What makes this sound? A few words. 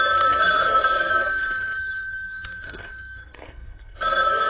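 telephone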